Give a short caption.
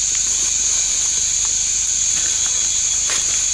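A steady high-pitched chorus of forest insects, with scattered snaps and rustles of a person moving through leafy undergrowth.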